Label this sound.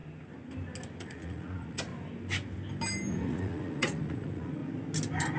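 rooster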